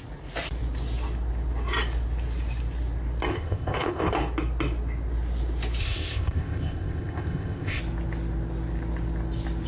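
A saucepan and its glass lid clinking and clattering on a glass cooktop, with a quick cluster of clinks a few seconds in and a sharper clatter about six seconds in. A steady low hum runs underneath.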